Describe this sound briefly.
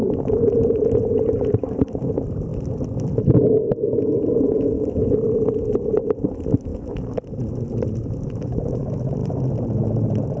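Underwater sound as picked up by a camera in the sea: a steady drone, like a boat engine carried through the water, with a rush of water and scattered sharp clicks.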